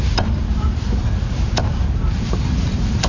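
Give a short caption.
A heavy meat cleaver knocks against a thick round wooden chopping block in scattered, uneven strikes as it cuts through braised chicken feet and offal. Under it runs the loudest sound, a steady low rumble of street traffic and motorbikes.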